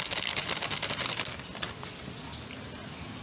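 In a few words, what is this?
paper rustling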